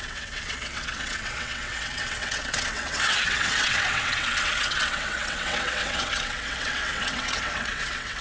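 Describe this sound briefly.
Motorized plastic toy car racing track running: a steady mechanical whir and rattle of its gears as small toy cars clatter round the plastic track.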